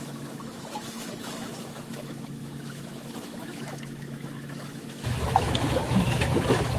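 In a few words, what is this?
boat engine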